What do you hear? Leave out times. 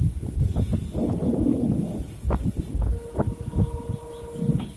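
Indian passenger train running along the track as it enters a station, heard from an open coach door: a continuous low rumble with repeated wheel clicks over the rail joints.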